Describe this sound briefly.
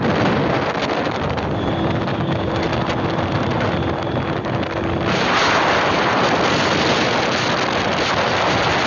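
Wind buffeting the microphone of a moving motorcycle, over the motorcycle's engine and road noise.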